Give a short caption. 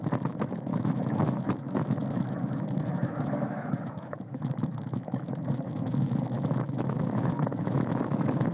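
Mountain bike ridden over a rough dirt trail: a loud, steady rushing and rattling noise from the tyres, the bike and air buffeting the microphone.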